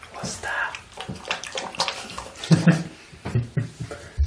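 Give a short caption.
Handheld electric pet clipper running with a steady buzz while it trims a cat's paw fur.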